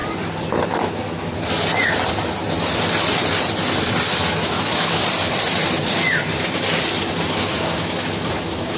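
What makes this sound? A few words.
plastic bag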